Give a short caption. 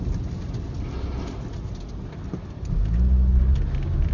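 A car driving through a violent windstorm, heard from inside the cabin: a continuous low rumble of engine, road and wind.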